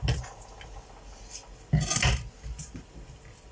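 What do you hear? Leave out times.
Kitchen knife sawing back and forth through a whole sea bass on a wooden cutting board.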